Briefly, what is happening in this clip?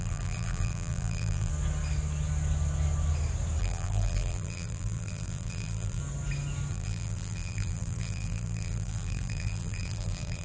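Crickets chirping: a steady high insect trill with short chirps repeating at an even pace, over a low steady hum.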